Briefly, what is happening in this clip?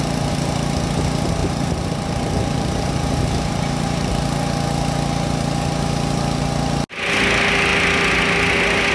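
A small petrol engine runs steadily at a constant speed.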